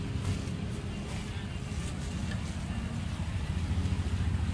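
Steady low engine rumble of street traffic, growing a little louder near the end, with faint voices in the background.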